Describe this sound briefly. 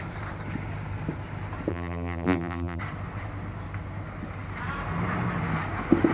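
Jeep engine at low crawling revs, revving up and falling back in several throttle blips as it climbs over rocks.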